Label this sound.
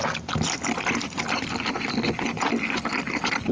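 noodle slurping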